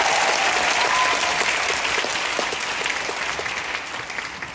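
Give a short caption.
Concert audience applauding.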